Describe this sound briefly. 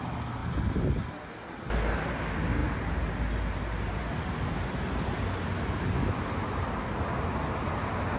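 Street traffic: vehicles running along a busy city road, a steady rush of noise.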